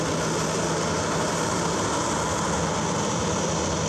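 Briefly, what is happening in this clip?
Boeing 737-800's CFM56-7B turbofan engines running at taxi power, a loud steady jet whine and rush as the airliner taxis.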